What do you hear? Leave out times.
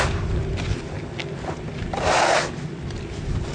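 Snow shovels scraping across packed snow and pavement: four short scrapes.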